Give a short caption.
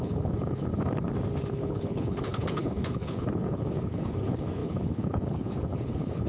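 Indian Railways express passenger train running at speed, heard from the open side of the moving coach: a loud, steady rumble of wheels on rails. Clusters of sharp clicks and knocks run through it as the wheels pass rail joints.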